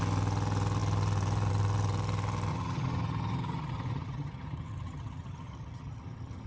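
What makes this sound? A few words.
monster truck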